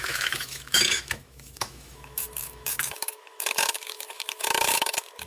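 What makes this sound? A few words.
slime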